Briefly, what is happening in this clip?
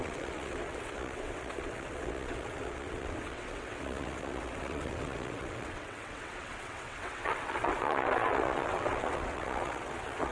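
Steady heavy rain with rumbles of thunder, swelling several times.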